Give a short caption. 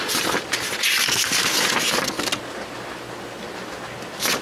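Paper pages of a small printed instruction booklet being turned by hand.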